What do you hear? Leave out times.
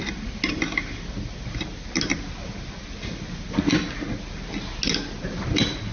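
Irregular sharp metallic clicks and knocks of an open-end wrench working the nuts on a steel chisel-sharpening jig as its clamping bolts are tightened to lock the cold chisel in place.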